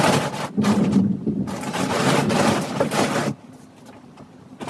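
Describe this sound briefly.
Plastic vacuum storage bag crinkling and rustling as clothes are stuffed into it, in irregular bursts with short pauses between them.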